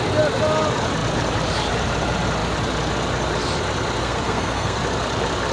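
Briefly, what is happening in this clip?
Diesel engine of a Volvo EW145B wheeled excavator idling steadily.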